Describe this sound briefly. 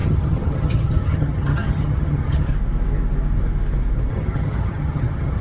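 A MAZ-103.486 city bus's engine running with a steady low hum as the bus moves slowly, heard from inside the passenger cabin.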